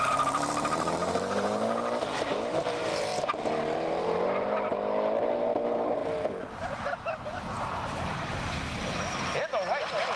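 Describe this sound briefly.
Twin-turbocharged 4.6-litre Ford Cobra V8 of a drag Mustang launching hard off the line and accelerating down the strip: the engine note climbs in pitch through the gears, breaking at each shift.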